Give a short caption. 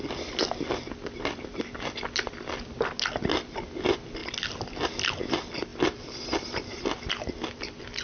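A person biting into a panko-breaded fried chicken shell and chewing it.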